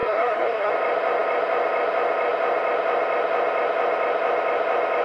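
Proto-Sound 3.0 sound system of an MTH Premier O-scale SD50 model locomotive playing a steady EMD diesel engine running sound through its small onboard speaker, with no deep bass.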